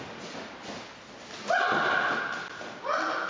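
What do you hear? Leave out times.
Heavy thuds of bodies landing on gym wrestling mats during throws.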